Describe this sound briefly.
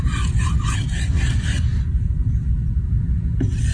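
Kitchen knife blade stroked rapidly back and forth on a whetstone, an even rhythmic scraping, while a factory edge is finish-sharpened.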